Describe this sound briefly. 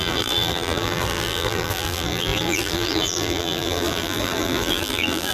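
Outdoor ambience: small birds chirping now and then over a steady low rumble.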